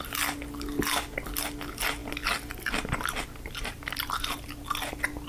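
Close-up chewing of a forkful of salad: crisp lettuce crunching between the teeth in many small, rapid, irregular crunches.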